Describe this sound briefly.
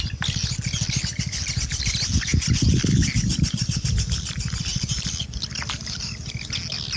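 Small birds chirping over a steady high hiss of outdoor ambience.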